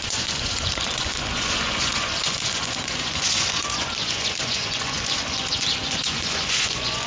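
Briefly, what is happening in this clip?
A small open fire of dry twigs and leaf litter burning, crackling with irregular sharp snaps and pops.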